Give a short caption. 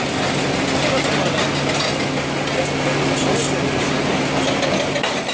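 Hydraulic breaker hammers on excavators pounding rock, the nearest an MTB 285 on a CAT 330D, over the excavators' diesel engines.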